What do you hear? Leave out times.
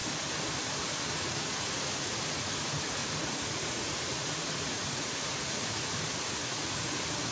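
Waterfall pouring down a rock face into a pool: a steady, hissing rush of water.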